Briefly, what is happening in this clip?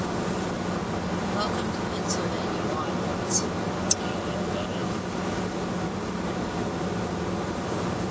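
Steady road and tyre noise heard from inside a 2011 VW Tiguan's cabin at highway cruising speed, an even rush with a low hum underneath.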